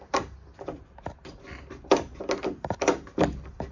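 A metal barrel-bolt latch on a Murphy bed being worked by hand, making a string of irregular clicks and knocks, the loudest about two seconds in. The bolt is not yet sliding home into its keeper, and it is hard to do one-handed.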